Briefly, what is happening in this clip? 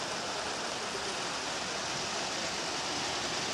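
G-scale model train rolling along its track with a steady rushing noise of wheels on rail.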